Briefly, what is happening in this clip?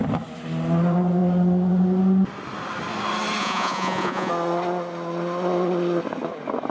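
A Škoda Fabia R5 rally car's 1.6-litre turbocharged four-cylinder engine driven hard through several passes. Its pitch repeatedly climbs and drops back at each gear change.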